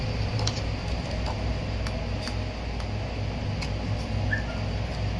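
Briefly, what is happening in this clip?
Scattered light clicks and ticks of a thin clear plastic protector sheet being flexed and handled.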